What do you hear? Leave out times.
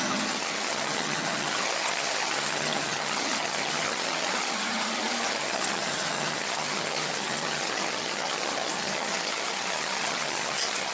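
Steady rain falling, an even hiss throughout.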